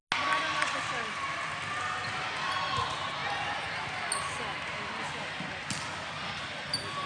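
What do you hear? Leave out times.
Volleyball match heard in a gymnasium: faint voices of players and spectators, a few thuds of the ball and short high squeaks of shoes on the hardwood court.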